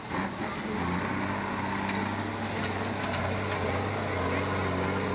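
Diesel engine of an off-road trial truck working under load as it climbs a steep muddy slope. After about a second and a half it settles into a steady, loud, low drone.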